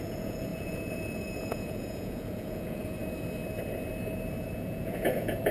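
Jet airliner passing high overhead, heard from the ground as a steady, even rumble with a faint thin whine above it. A few sharp clicks of camera handling come near the end.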